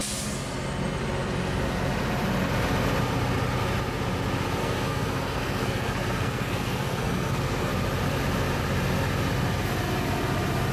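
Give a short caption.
Caltrain EMD F40PH diesel locomotive running with a steady low engine drone.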